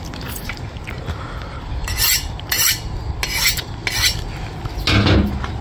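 A knife being honed on a steel: four quick scraping strokes of the blade along the steel, then a single louder knock.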